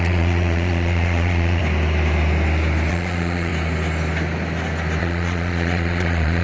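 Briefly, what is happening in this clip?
Heavy diesel engines running steadily, a deep constant hum, as a UD Nissan dump truck drives across the dirt toward the excavator to be loaded.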